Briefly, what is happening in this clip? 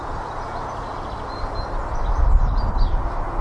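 A Class 321 electric multiple unit running through on the line.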